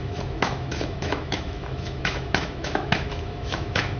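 A deck of tarot cards shuffled by hand: a quick run of light card clicks and slaps, about four a second.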